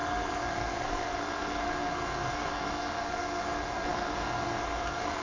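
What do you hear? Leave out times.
Steady electrical hum with a constant whine and hiss, the background noise of the recording setup.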